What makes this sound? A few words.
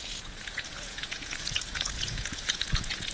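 sizzling food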